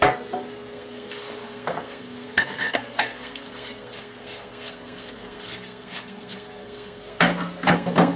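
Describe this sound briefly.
Glass clinking and tapping as powder is emptied from a glass graduated cylinder into the glass jar of a homogenizer mixer.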